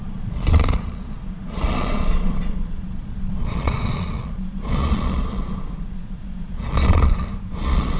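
A man breathing slowly and heavily while dozing back off to sleep, with about five deep breaths in and out spaced a second or two apart.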